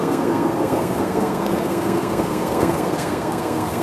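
Hino Blue Ribbon II city bus (QPG-KV234N3) running along the road, heard inside the cabin: a steady mix of engine and drivetrain hum with road noise.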